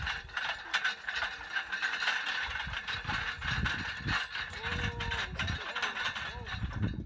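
Horse-drawn metal ring roller clattering and rattling as it is pulled over dry tilled soil, a dense run of clicks and clanks from the rings and frame. A brief pitched sound comes about four and a half seconds in.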